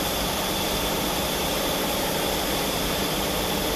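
Steady running noise of workshop machinery: an even hum and hiss with a faint high whine, holding constant throughout.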